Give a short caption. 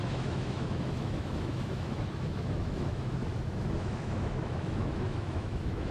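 Steady wind noise on the microphone over rushing water, with a constant low drone, from a boat under way.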